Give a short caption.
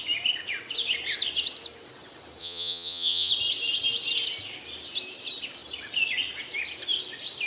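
Birds chirping and singing together, a busy chorus of quick high chirps and trills that swells and eases in waves.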